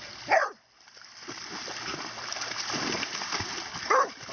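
Dogs splashing and wading through shallow water, with a dog barking twice: once about half a second in and again near the end.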